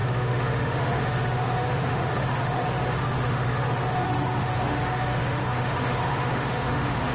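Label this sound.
train locomotive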